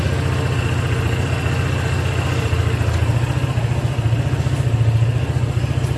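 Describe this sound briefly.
Honda PCX 150 scooter's single-cylinder engine idling steadily, with an even low pulse.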